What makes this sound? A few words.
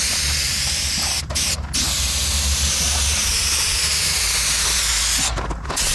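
paint sprayer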